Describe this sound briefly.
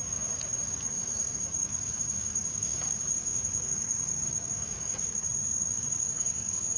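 Insects trilling in a steady, high, unbroken whine, over a low rumble.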